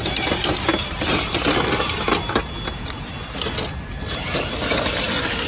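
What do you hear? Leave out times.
Traxxas TRX-6 6x6 RC crawler's electric motor and geared drivetrain whirring as it crawls.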